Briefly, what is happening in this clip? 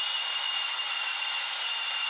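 Cordless angle grinder grinding paint off a steel hitch plate.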